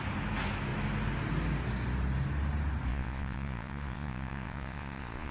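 Low rumble of street traffic, swelling for a second or two in the middle.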